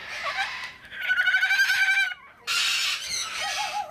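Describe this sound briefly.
Moluccan cockatoo screeching.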